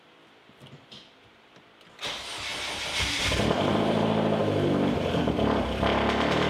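A MINI Cooper R56's turbocharged 1.6-litre four-cylinder engine, heard from inside the cabin, starting for the first time after a new high-pressure fuel pump has been fitted and the fuel system primed. About two seconds in, it cranks briefly, catches, and settles into a steady idle.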